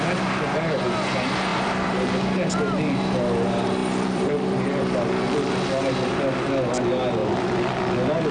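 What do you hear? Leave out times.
Westland Wasp HAS1 helicopter, with its Rolls-Royce Nimbus turboshaft, flying past.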